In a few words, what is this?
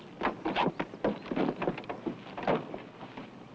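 wagon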